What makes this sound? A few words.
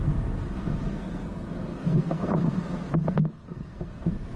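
boat engine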